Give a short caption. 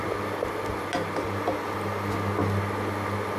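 A wooden spoon stirring onion skins in water in a metal pot, with a few sharp knocks of the spoon against the pot at uneven intervals.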